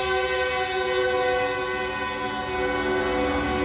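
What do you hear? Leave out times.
Semi-truck diesel engines rumbling as the trucks pass, with truck air horns blowing.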